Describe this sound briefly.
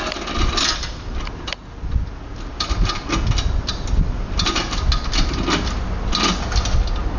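Metal parts, tools and chains being handled: irregular clinks, clanks and knocks over a steady low hum.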